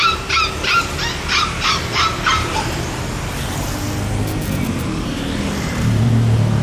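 A puppy yelps rapidly, about nine short, high yelps at roughly three a second, then stops. From about five and a half seconds in, a steady low engine hum sets in.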